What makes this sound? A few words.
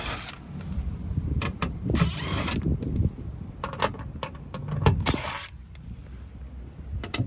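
impact driver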